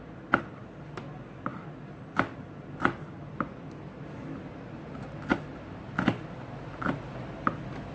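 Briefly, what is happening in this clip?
Kitchen knife slicing green bird's-eye chillies on a plastic cutting board.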